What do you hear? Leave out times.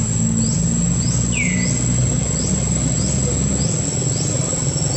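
Insects droning at a steady high pitch.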